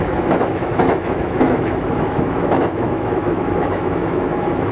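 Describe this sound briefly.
Running sound heard aboard a Kintetsu 5200 series electric train with GTO-VVVF inverter control: a loud, steady rumble of wheels and traction motors at an even speed, with a faint steady whine and scattered wheel clicks over the rails.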